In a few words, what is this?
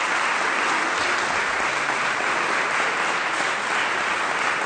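audience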